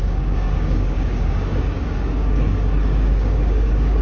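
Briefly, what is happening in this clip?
Steady low engine and road rumble inside a truck cab driving through heavy rain, with the windscreen wipers running.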